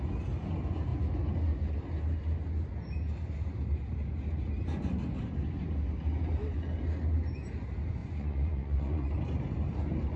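Intermodal freight train of loaded well cars rolling slowly past under a speed restriction. Its wheels run on the rails with a steady rumble.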